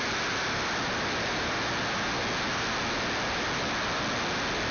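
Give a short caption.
Electric motor and propeller of an E-Flite Apprentice RC trainer plane, heard through a camera mounted on the plane.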